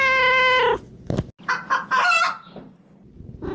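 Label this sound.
cat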